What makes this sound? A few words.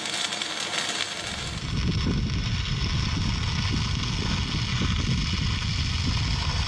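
arc welder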